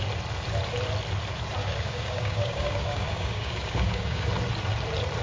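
Chicken pieces and ginger sizzling steadily in hot oil in a pot, with a brief soft clatter of sliced mushrooms tipped into the pot about three and a half seconds in.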